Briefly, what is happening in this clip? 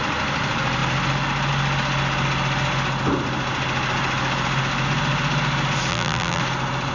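Freightliner M2 dump truck's diesel engine idling steadily with a low hum.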